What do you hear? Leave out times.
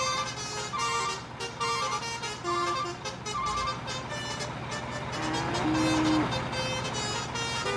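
Motor vehicle engine running steadily, with a tune of short, repeated tones over it.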